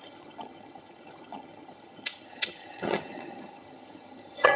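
Gas stove burner being lit: two sharp igniter clicks a third of a second apart about two and a half seconds in, then a short soft burst as the flame catches.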